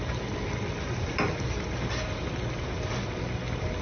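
Chicken pieces frying gently in ghee with onion and cashew-poppy paste in a frying pan, a steady low sizzle. One light tap comes about a second in.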